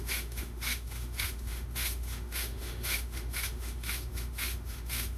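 Hand-twisted salt grinder grinding coarse salt, a rhythmic rasp of about four to five strokes a second.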